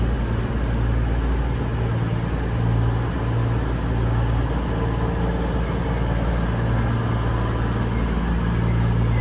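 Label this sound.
train engine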